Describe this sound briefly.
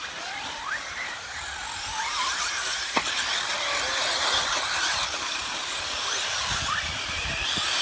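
Electric radio-controlled trucks and buggies racing on a dirt track: high motor whines gliding up and down as they accelerate and back off, with tyre hiss on the dirt.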